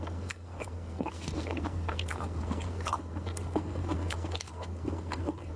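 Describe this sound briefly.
Close-miked chewing and mouth sounds of someone eating soft whipped-cream cake: a dense, irregular stream of small clicks.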